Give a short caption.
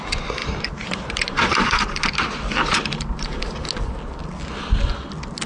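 Hands working small parts on an ATV handlebar while fitting heated grips.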